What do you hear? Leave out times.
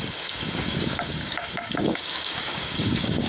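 Small onions and garlic cloves frying in hot oil in an aluminium handi: a steady high sizzle.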